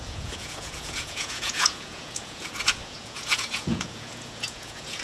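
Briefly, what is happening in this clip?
A Dalstrong knife slicing and scraping through the tough skin of a hanging swordfish: a rasping, scratchy cutting sound broken by scattered sharp ticks.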